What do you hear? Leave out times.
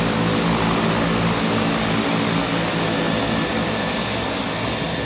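Twin-engine propeller airplane taxiing past.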